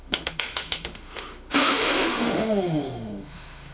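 A quick run of about ten sharp knocks, then a loud rushing burst and a long voice-like sound sliding down in pitch.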